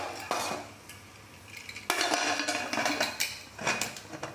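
Aluminium pressure cooker lid clattering and scraping against the pot as it is fitted on and closed. The clanking comes in two bouts, a short one near the start and a longer one in the middle.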